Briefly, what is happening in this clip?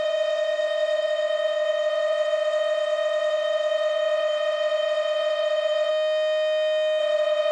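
Federal Signal Model 7B outdoor warning siren running at full speed on its annual test, sounding one loud, steady tone with no rise or fall in pitch, only slight swells in loudness.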